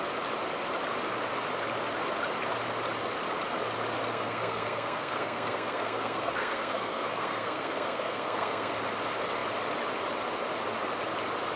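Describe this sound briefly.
Shallow, rocky river rushing steadily over cobbles and boulders.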